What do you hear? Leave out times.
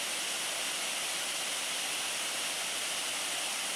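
Wide waterfall in heavy flow, its water falling over a rock ledge into a pool.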